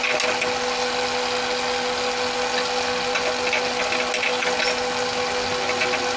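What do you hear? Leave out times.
Breadcrumb-coated cutlets shallow-frying in oil on low heat.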